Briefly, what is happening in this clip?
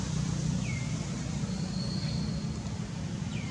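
Steady low rumble of a running engine, as from nearby traffic.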